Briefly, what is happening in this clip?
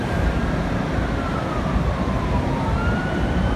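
Emergency vehicle siren in wail mode.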